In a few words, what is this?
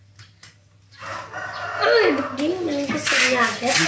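rooster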